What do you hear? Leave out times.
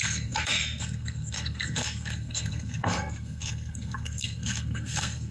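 A metal fork clinking and scraping on a plate while a person eats and chews.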